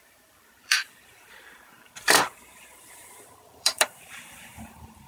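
Sharp handling clicks over near silence: one about a second in, a slightly longer knock near the middle, and a quick double click later on. A faint steady tone sits underneath from about one and a half seconds in.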